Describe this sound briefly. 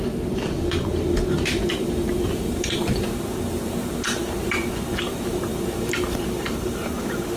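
Oil popping and spitting now and then around a slice of puffball mushroom frying in a nonstick pan: scattered sharp pops over a steady low hum.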